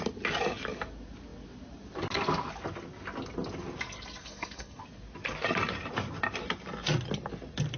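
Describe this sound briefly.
Metal ladles stirring and scooping broth in a large steel cooking pot: liquid sloshing and pouring, with sharp clinks and knocks against the pot scattered throughout.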